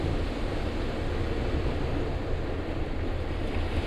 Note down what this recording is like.
At the beach in the early morning. The sound of the sea waves, seagulls and the sonorous drum of big garbage cans that are emptied in this early daytime. international ambiences and scapes and holiday sound postcards